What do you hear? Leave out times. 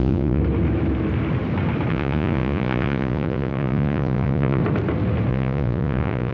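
Battle sound track laid over archive film.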